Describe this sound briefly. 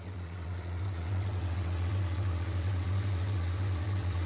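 Cummins 6CT8.3-G2 six-cylinder turbocharged diesel engine of a 125 kW generator set running steadily at its governed 1800 rpm with a deep, even drone. It grows louder and softer as the microphone moves around the open enclosure.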